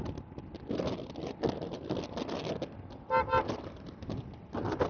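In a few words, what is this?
vehicle horn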